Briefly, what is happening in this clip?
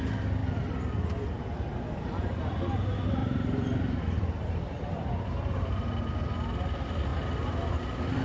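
Busy roadside ambience: a steady rumble of traffic with people talking nearby, and a knife tapping as it chops green chillies on a small wooden board.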